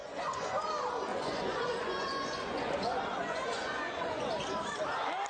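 Basketball game sounds on a gym court: a basketball bouncing and sneakers squeaking on the hardwood floor, with players' and spectators' voices.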